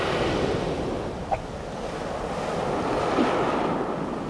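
Sea waves washing onto a pebble beach, with wind on the microphone. Two brief sharp sounds stand out, about one and a half seconds in and again about two seconds later.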